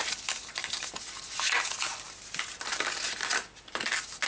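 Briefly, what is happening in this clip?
Small cardboard box being opened and its contents unpacked by hand.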